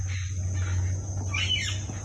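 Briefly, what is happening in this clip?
A bird calling.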